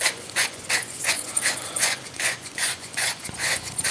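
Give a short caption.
Lightsaber hilt's machined aluminium rear grip section being unscrewed by hand.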